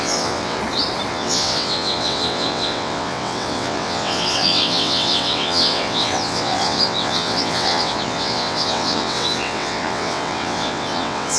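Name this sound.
bird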